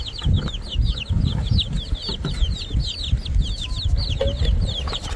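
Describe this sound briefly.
Chickens with chicks peeping.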